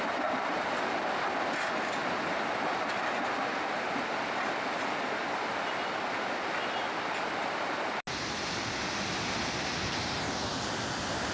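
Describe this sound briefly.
Flooded river rushing over boulders, a loud steady torrent of muddy water.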